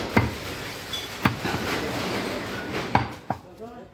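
Butcher's knife cutting fresh beef on a wooden log chopping block, with five sharp knocks of the blade against the wood at irregular intervals over a steady background hiss.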